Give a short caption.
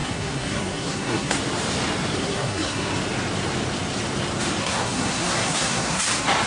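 Steady din of sawmill conveyors and machinery: chain transfer decks running, with boards clattering and sharp knocks scattered throughout.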